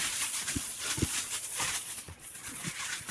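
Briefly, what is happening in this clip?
Used pine-pellet cat litter and sawdust pouring out of a plastic litter box into a plastic bag.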